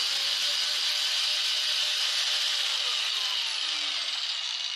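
Black & Decker angle grinder running freshly repaired with a new armature bearing, a loud steady whir. From about three seconds in its pitch falls as it winds down. It sounds better than it has in a year or two.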